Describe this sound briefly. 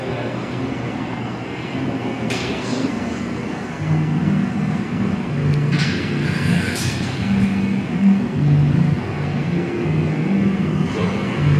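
Steady roar of a gas-fired glass furnace (glory hole) in a glassblowing studio, with people's voices in the background.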